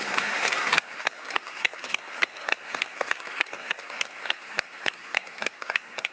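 Audience applause, dense at first and thinning after about a second and a half into scattered clapping, with one steady clapper of about three claps a second louder than the rest.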